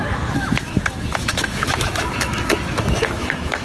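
A small child's quick, uneven footsteps on a brick-paved path: a run of sharp slaps, about three a second, starting about a second in.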